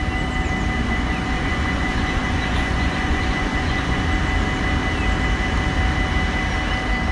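Level-crossing warning bells ringing steadily while the barriers are down, over a low rumble.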